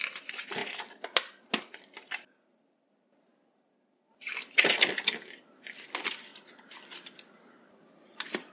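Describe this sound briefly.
Plastic wrapping and paper packaging handled by hand, rustling and crinkling with sharp clicks and taps. It comes in two spells with a short silence between.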